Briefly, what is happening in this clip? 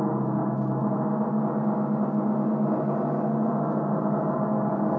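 Gong played in reverse: a dense, sustained wash of many overtones at a steady level, strongest in a low hum.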